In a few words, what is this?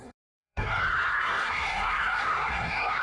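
crowd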